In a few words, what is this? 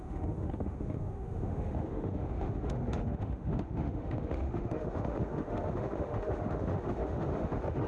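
toy train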